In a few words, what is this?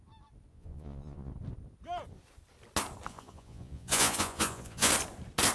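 goose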